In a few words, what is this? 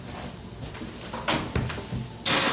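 oven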